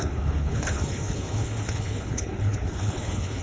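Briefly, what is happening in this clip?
A steady low engine rumble in the background.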